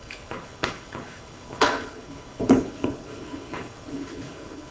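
Scattered light clicks and knocks from handling the stone arm of an Edge Pro Apex sharpening system as it is set onto the guide rod and the knife blade. There are about six separate taps, the sharpest about two seconds in.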